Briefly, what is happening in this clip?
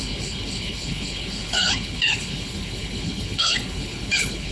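A kitten mewing.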